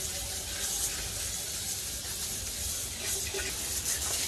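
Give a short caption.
Steady hiss over a low rumble, with a few faint taps.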